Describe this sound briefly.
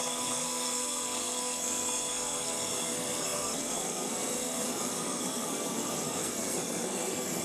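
Rotary screw air compressor running loaded: a loud, steady hum with steady whining tones.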